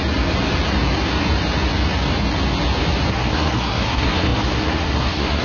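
Loud, steady rushing roar of air and engine noise inside an airliner cabin in flight, deepest at the bottom and unbroken.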